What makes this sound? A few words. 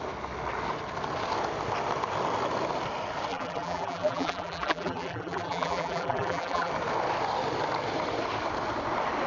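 skateboard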